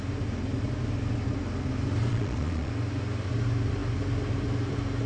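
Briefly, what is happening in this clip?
Quad bike (ATV) engine running steadily at an even cruising speed while riding, with an unchanging low hum and a hiss of road and wind noise.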